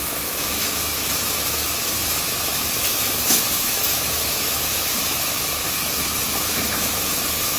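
Steady low mechanical hum with an even hiss, from the vertical döner grill and kitchen equipment running. One sharp click about three and a half seconds in.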